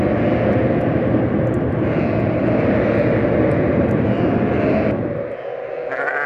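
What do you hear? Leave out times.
A flock of sheep bleating together in a steady din.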